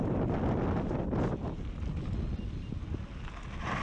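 Wind buffeting the microphone of a handlebar-mounted action camera on a mountain bike moving fast along a dirt trail; the rush eases a little after about a second and a half.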